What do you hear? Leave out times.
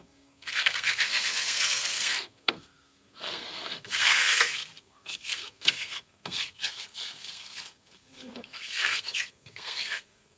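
Paintbrush strokes rubbing across coop boards as paint is brushed on.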